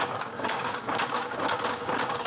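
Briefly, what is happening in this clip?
Flywheel-driven mechanical power press running and cutting hex nut blanks from oiled steel bar. Its strokes clank in a rapid, even rhythm over the steady run of the flywheel and drive.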